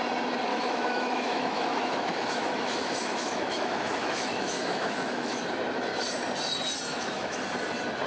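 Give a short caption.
Long freight train of hopper cars, flatcars and boxcars rolling past close by.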